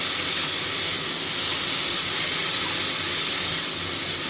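Chopped vegetables and soya chunks in soy sauce sizzling steadily in a hot metal kadai as a spatula stirs them.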